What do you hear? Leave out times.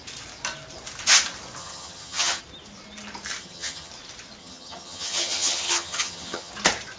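Irregular clicks, taps and scuffs as a motorcycle is wheeled by hand and footsteps in sandals move over concrete.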